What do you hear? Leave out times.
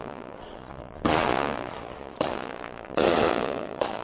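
Fireworks and firecrackers going off.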